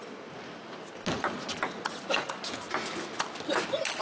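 A table tennis rally: after a quiet second while the serve is prepared, a quick run of sharp clicks as the ball is struck by the bats and bounces on the table, back and forth.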